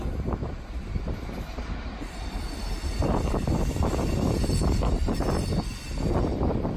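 Class 43 HST power car's diesel engine running as the train pulls slowly away over pointwork, with a low rumble that swells twice. A faint high wheel squeal comes and goes.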